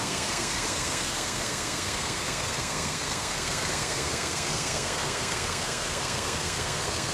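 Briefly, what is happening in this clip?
Partly frozen mountain stream running over rocks and ice, a steady, even rush of water.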